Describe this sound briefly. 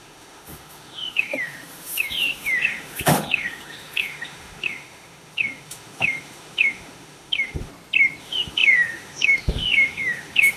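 Birds calling with a long run of short, falling chirps, broken by a few sharp knocks as the Jeep Wrangler's tailgate and door are shut.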